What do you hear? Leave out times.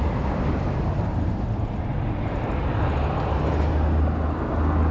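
Road traffic noise and low wind rumble on the microphone of a moving bicycle.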